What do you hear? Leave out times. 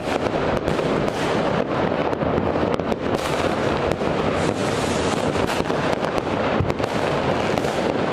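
Many New Year's Eve fireworks and firecrackers going off at once: a dense, unbroken crackle packed with sharp bangs.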